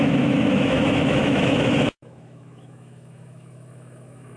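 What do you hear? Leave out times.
Loud, steady rush of airflow and tow-plane engine noise heard from inside a glider under aerotow.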